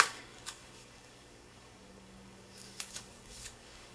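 Paper sticker sheet being handled and laid on a planner page: a few short, sharp paper snaps and taps, the loudest just after the start and a small cluster near the end.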